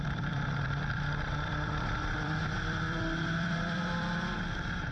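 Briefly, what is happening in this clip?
Dirt-track race car's engine heard from inside the car at racing speed, loud and continuous over heavy rushing noise.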